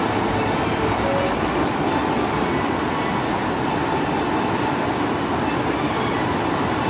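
Stream water rushing steadily over rocks in shallow rapids, a constant loud rush of white water.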